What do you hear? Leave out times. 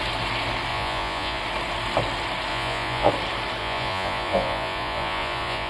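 Apple slices cooking in caramelised sugar and butter in a frying pan: a faint, steady sizzle, with a few soft knocks as a silicone spatula stirs them against the pan.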